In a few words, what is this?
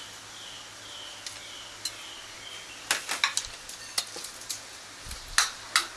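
ladle and wok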